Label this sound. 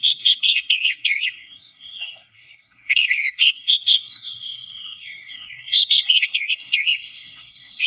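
magpie-robin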